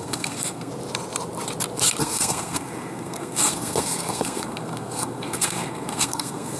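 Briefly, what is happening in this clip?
Scattered small clicks, scrapes and rubbing as a tabby cat moves about inside a green egg-shaped chair close to the microphone.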